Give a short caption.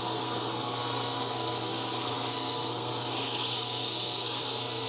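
Cue lathe motor running with a steady hum while sandpaper hisses against the spinning cue.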